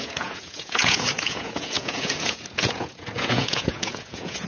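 Dry sticks and twigs crackling, snapping and scraping as they are handled and brushed right against the microphone: a dense run of irregular crackles with a few sharper snaps.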